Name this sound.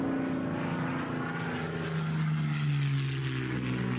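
machine gun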